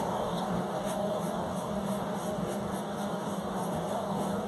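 Pencil lead scratching lightly on paper as a long curved line is sketched, faint over a steady background hiss.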